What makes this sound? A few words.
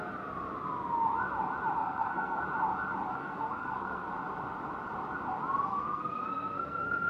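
siren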